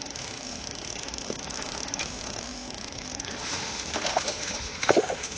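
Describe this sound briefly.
Light spinning reel being cranked as a crankbait is retrieved through the water, over steady outdoor background noise.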